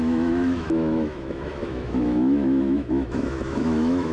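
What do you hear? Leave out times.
Dirt bike engine heard close up from a camera mounted on the bike while riding trails.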